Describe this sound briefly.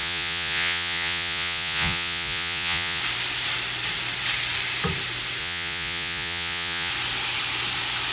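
Grated raw mango frying in hot oil in a pan, sizzling steadily as it is stirred, with a spoon knocking against the pan now and then.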